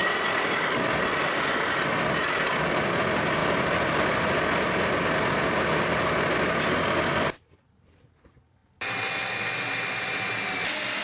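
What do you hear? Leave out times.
Electric power tool running on metal workpieces in several separate stretches, broken by two short near-silent gaps with a few light clicks.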